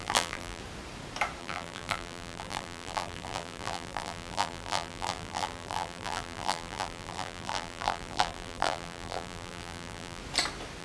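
Screwdriver turning out a small body-shell screw from a plastic model locomotive chassis: an even series of light clicks, about three a second, for several seconds, with a soft handling knock near the start.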